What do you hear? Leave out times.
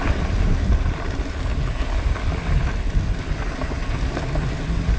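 Wind buffeting the microphone of a moving bike, with a steady low rumble of travel underneath.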